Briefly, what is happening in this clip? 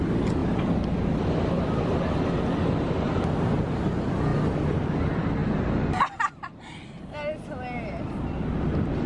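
Wind buffeting the camera's microphone on an exposed rooftop.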